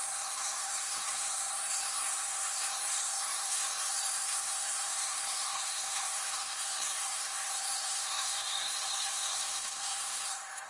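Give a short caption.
Electric angle grinder running with a steady high whine while it scours rust off the steel crib frame.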